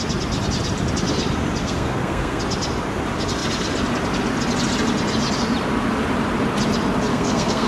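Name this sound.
bird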